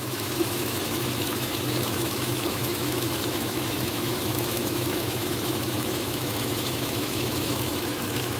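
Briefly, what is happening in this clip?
Chicken in a thick spiced masala sizzling and simmering in a nonstick pot, the curry base for chicken biryani, over a steady low hum. A few sharp clicks.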